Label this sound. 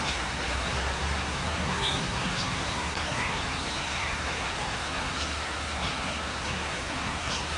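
songbird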